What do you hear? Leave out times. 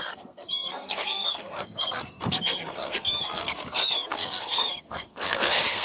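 A flock of silver gulls calling close to the microphone.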